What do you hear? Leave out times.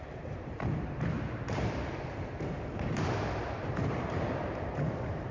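Irregular thuds of children's feet landing on a wooden gym floor as they jump over low benches, with running footsteps in between.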